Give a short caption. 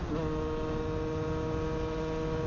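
KTM EXC 125 two-stroke single-cylinder engine pulling away from a stop and accelerating hard, its pitch climbing in each gear and dropping at five upshifts.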